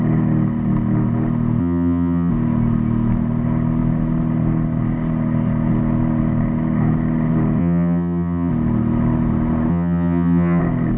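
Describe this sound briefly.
Personal watercraft engine running at speed across the water, a steady loud drone whose pitch rises and falls back a few times as the throttle changes, with wind and water rushing past.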